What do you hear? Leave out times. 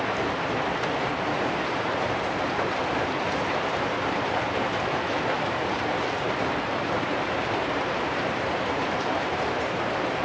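Steady rain falling on corrugated metal roofs, an even hiss.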